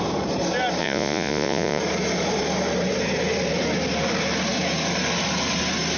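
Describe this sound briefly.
Single-engine propeller plane's piston engine running steadily on the ground, a constant drone. Snatches of voices come over it.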